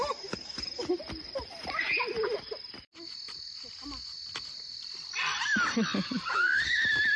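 Insects trilling in a steady, high-pitched drone, like crickets. Children's voices chatter and call over it, with one long gliding shout near the end. The sound drops out for a moment about two and a half seconds in.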